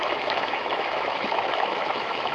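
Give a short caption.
Shallow woodland stream spilling over a submerged branch in a small cascade: a steady rush of running water.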